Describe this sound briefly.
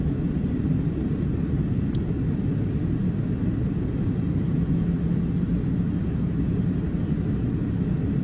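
Steady low cabin rumble of a Boeing 787-8 Dreamliner in descent, engine and airflow noise heard from a seat over the wing.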